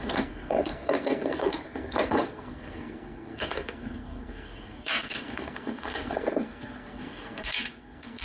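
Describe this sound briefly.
Metal hand tools clinking and knocking together as they are rummaged through in an open tool bag and a pair of locking pliers is lifted out. The clatter comes in short bunches of sharp clicks.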